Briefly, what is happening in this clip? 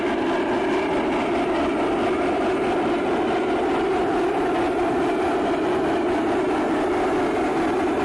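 Large-scale model train running on the layout: a loud, steady rumbling running noise with no breaks.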